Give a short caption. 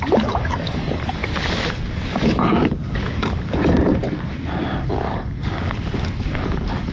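Water lapping against a plastic fishing kayak's hull, with wind on the microphone and a few short knocks and rustles of gear being handled.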